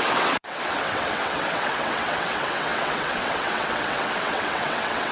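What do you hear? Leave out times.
Steady rush of a stream's running water.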